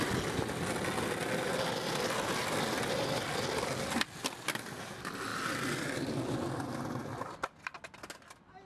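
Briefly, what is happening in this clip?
Skateboard wheels rolling hard over brick and concrete paving, with sharp clacks of the board popping and landing now and then. The rolling drops out suddenly a few times and starts again.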